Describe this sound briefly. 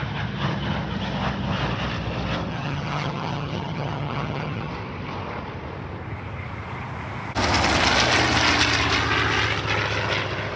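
Vintage piston-engine propeller warplanes making low passes, among them a twin-engine P-38 Lightning, their engines droning continuously.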